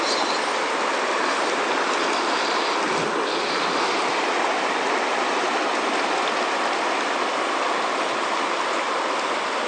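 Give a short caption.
Fast-flowing river current rushing steadily over a shallow riffle close to the microphone, a constant hiss of water with no pitch to it.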